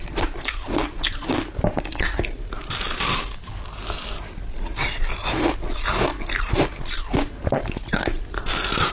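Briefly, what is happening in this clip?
Crunching and chewing of frozen passion fruit pulp ice with its seeds, close-miked.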